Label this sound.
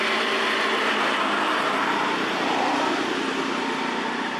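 vehicle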